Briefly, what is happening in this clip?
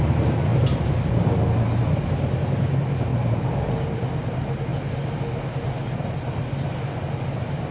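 Cummins ISL9 inline-six diesel engine of a NABI 40-SFW transit bus idling with a steady low hum.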